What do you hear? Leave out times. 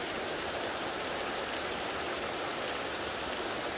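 Heavy thunderstorm rain pouring down steadily, a constant even hiss of the downpour with no letup.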